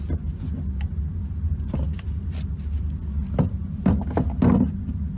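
Plastic doll toys being handled: a handful of light clicks and knocks in the second half, the loudest two about half a second apart, over a steady low hum.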